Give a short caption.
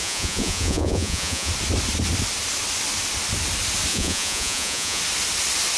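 Wind buffeting the microphone in irregular low gusts over a steady outdoor hiss.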